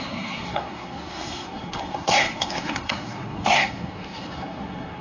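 A person coughing twice, about a second and a half apart, with a few faint clicks and rustles of sticker sheets between the coughs.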